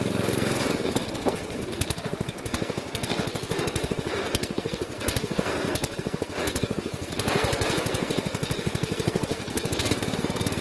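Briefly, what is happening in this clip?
A 36-speed riding lawn mower's engine running as the mower drives over rough grass, heard from a camera bolted to its hood.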